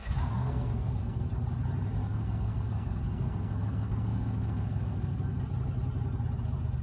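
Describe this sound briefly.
LS V8 in a 1984 Chevy C10, heard from the cab.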